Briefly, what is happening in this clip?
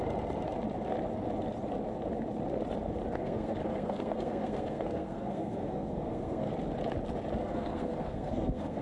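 Steady rumbling noise of a bicycle on the move: tyres rolling on the road, with wind buffeting the microphone.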